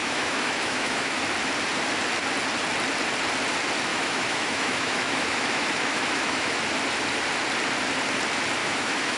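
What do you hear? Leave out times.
Heavy rain pouring steadily as a dense, even hiss.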